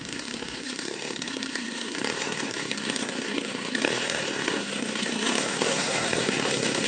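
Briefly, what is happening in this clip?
The DLE 60cc twin-cylinder two-stroke gasoline engine of a large model Extra 330 runs at low throttle while the plane taxis, getting steadily louder as it comes closer. Its pitch rises and falls briefly a few times with small throttle changes.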